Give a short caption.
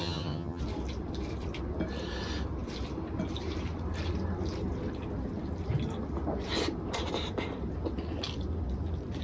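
A person eating rice and fish curry by hand.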